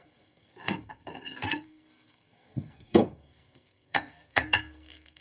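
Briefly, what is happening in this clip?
Metal clanks and clinks from a motorcycle shock spring compressor being taken apart, as its steel plate and tube posts knock together and the rear shock is lifted out. About a dozen separate knocks, a few with a short ring.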